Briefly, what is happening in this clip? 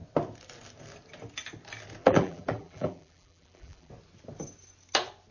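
Hard statue parts being handled and fitted together: a run of irregular knocks, clicks and light clatter.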